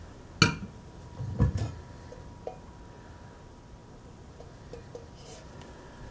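Metal parts of a stainless-steel percolator being handled and set down: one sharp clink less than a second in, a short clatter of knocks a second later, then a few faint taps.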